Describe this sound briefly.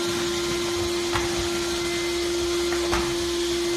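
Drum vacuum cleaner running steadily, a constant hum with hiss on top. About a dozen short knocks and clicks come at irregular moments from the floor head, which a French bulldog keeps biting and pouncing on.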